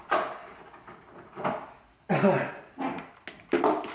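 Handling noises as a plastic Bosch battery charger is fetched from below and put on a wooden worktop: a sharp knock just after the start, then a couple of quick clacks near the end as the charger is set down.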